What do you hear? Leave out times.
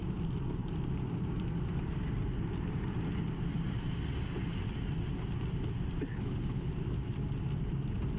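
Steady low rumble of a car driving on a wet road, heard from inside the cabin: engine and tyre noise with no break.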